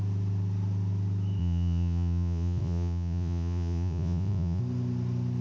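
Lamborghini Murciélago's V12 engine idling, a steady low drone whose pitch rises slightly about three seconds in and again shortly before the end.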